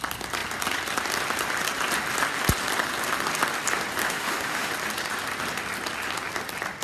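Audience applauding, starting just after the beginning and dying away near the end, with one sharp thump about two and a half seconds in.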